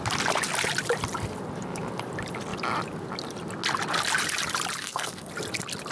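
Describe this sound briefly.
Rockhopper penguins splashing as they jump into and bathe in a shallow tidal pool, in repeated bursts of splashing with water trickling and lapping between them.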